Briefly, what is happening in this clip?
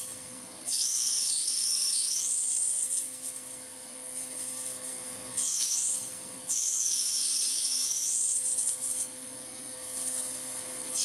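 Chinese mini lathe running with a steady whine while a cutting tool turns brass bar stock.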